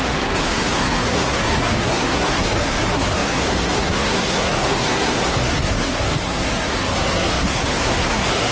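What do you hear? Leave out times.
Waterfall rushing: a steady, loud wash of falling water.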